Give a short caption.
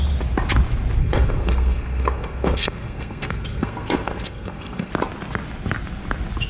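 Tennis rally on a hard court: sharp pops of racket strings striking the ball.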